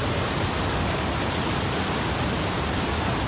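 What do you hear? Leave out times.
Fast-flowing river rushing over rocky rapids: a loud, steady rush of water.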